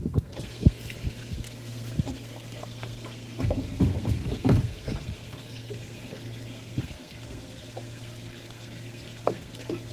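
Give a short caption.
Electric trolling motor humming steadily on a boat as water trickles and laps against the hull, with small knocks on the deck.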